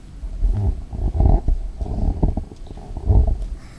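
Camera handling noise: low muffled rumbles and a few soft thumps as the camera is moved, with no clear voice.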